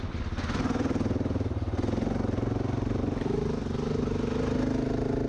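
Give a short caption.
Dirt bike engine running continuously, its pitch wavering slightly with the throttle.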